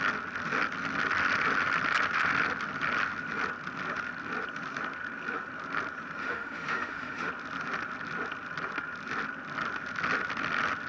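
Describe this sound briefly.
Wind rushing over an action camera's microphone on a downhill bicycle ride, with tyre noise and crackling rattles from the rough asphalt.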